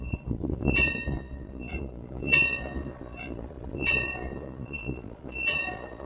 Sound effects > Other mechanisms, engines, machines
BELLLrg-Samsung Galaxy Smartphone, CU Cool Spring Baptist Church, Ringing, Pulley Squeaks Nicholas Judy TDC
A cool spring baptist church bell strikes and pulley squeaks. Distorted and muffled wind noises ahead.
baptist, bell, church, Phone-recording, pulley, ring, squeak